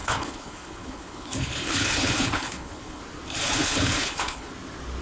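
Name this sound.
sewing machine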